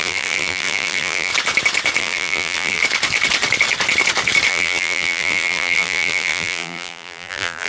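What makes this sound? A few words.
cocktail shaker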